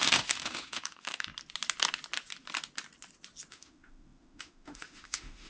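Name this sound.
plastic bag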